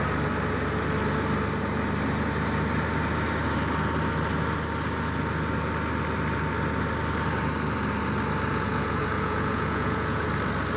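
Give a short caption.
Tractor diesel engine running steadily under load, driving a wheat thresher through its shaft. The thresher hums with a few steady whining tones over an even rush of straw and chaff passing through it.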